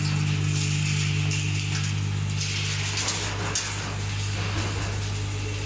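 Walnut-cracking machinery running: a steady low electric-motor hum under an uneven rattle and clatter of nuts and shells passing through.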